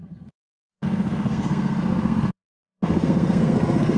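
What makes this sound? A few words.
duckling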